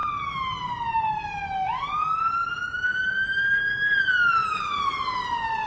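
Emergency-vehicle siren wailing: its pitch falls slowly for about two seconds, sweeps quickly back up, then falls slowly again near the end.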